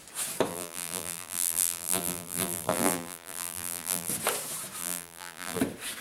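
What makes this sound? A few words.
trigger sprayer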